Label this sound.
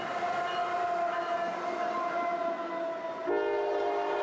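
train horn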